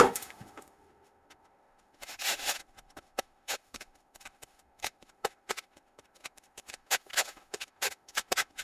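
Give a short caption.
Rough scraping strokes of a hand tool over the ground.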